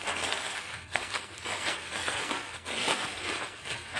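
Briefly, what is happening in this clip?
Plastic bubble wrap crinkling and rustling as hands handle and unwrap it, with a few sharp crackles.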